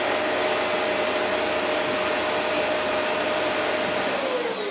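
Electric PCB specimen sawing machine running steadily with a whine, its saw motor spinning down about four seconds in with the pitch falling as the cut ends.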